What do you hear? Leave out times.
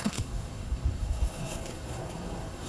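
A flying insect buzzing close by, fading in and out several times.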